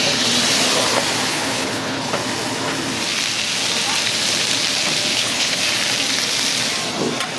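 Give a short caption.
Pork belly slices and vegetables frying on a hot flat iron griddle.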